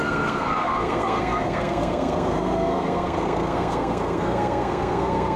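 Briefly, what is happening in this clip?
Go-kart engine running on track as heard from the driver's seat, its pitch rising and falling again and again as the kart speeds up and slows for corners.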